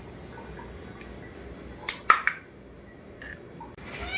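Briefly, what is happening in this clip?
Kittens meowing loudly and repeatedly, begging to be given canned food.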